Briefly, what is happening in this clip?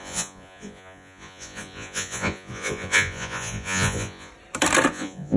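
Irregular light clicks and knocks of hard plastic tubs and a small plastic vial being handled and set down inside a clear plastic storage box.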